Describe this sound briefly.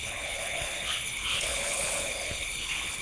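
Steady, high-pitched drone of night insects, several pitches held at once.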